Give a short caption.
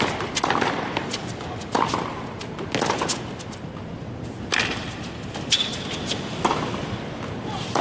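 Tennis rally on a hard court.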